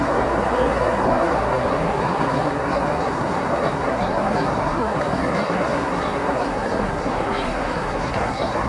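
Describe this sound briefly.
Steady outdoor background noise with small birds chirping faintly and repeatedly over it.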